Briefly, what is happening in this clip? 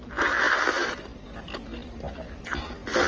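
Close-miked eating of noodles in broth.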